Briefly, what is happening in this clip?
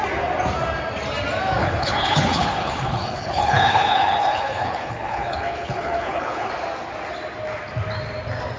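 Volleyball play in a gym: players calling and shouting to each other, with sharp knocks of the volleyball being hit and bouncing on the hardwood court, echoing in the large hall.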